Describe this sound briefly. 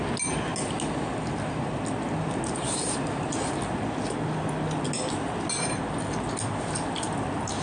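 Close-up eating sounds.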